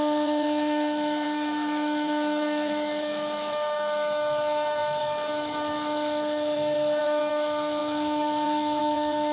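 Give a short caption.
CNC router spindle running as its bit routes a groove into a solid wood door panel.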